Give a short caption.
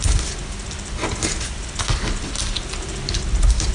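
Scattered light clicks and taps from handling small cardstock pieces and a sheet of foam adhesive dimensionals.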